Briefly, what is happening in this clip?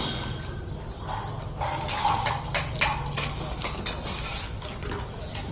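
Dogs eating from metal bowls on a tile floor.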